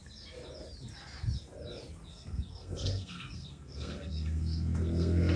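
Small birds chirping over and over, with a low steady hum that grows louder over the last couple of seconds.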